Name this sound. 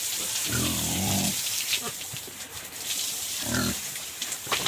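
pig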